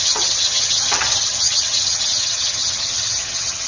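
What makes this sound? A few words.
frying pan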